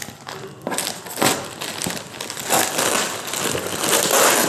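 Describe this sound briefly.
Plastic courier mailer bag crinkling and crackling as it is pulled open and off a cardboard box, in irregular bursts with a couple of sharp snaps.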